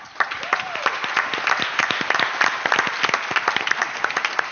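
Audience applauding, many hands clapping; it starts at once and carries on steadily.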